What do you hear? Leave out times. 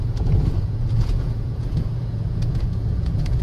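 A car driving along a road, its engine and tyre noise a steady low rumble heard from inside the cabin, with a few small clicks.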